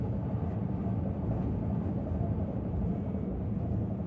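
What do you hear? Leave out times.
Tokyo Monorail 2000 series train running at speed, heard from inside the car: a steady rumble of its rubber tyres on the guideway beam.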